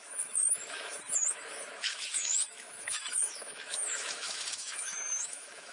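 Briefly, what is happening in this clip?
Dolphins whistling and squeaking.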